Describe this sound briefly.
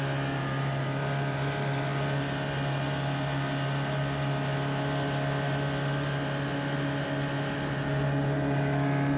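Evinrude outboard motor pushing the boat at speed.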